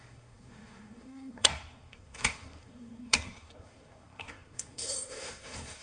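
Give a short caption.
Kitchen clatter: dishes, pots and cutlery clinking and knocking in a string of sharp, irregular strikes.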